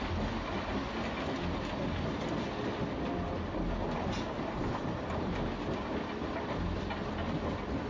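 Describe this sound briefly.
Rock-crushing and screening machinery running, with a continuous dense clatter of stone rattling over steel chutes and screens.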